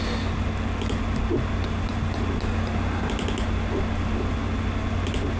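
Irregular clicks of a computer mouse and keyboard, several in quick succession a little past three seconds in, over a steady low hum.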